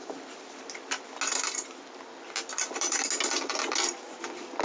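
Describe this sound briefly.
Plastic shroud panels of an exercise bike being handled and fitted into place, with irregular clicks, knocks and light rattles of plastic parts and metal tools.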